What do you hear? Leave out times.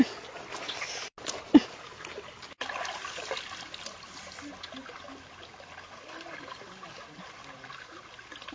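Shallow stream water trickling and splashing while fish are handled and put into a wicker basket.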